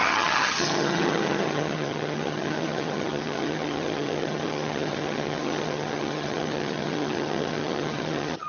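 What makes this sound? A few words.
reversing alarm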